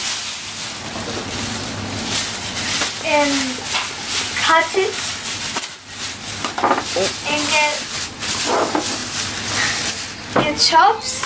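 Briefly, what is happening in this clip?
A chop sizzling in an electric frying pan, a steady hiss with small crackles, under children's voices talking indistinctly.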